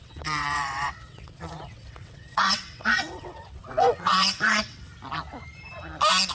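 Domestic geese honking: one drawn-out, wavering call near the start, then a run of loud, short honks, several in quick succession.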